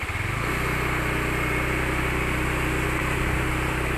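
Motorcycle engine picking up from slow pulsing to a steady run about half a second in, then running evenly as the bike rides along.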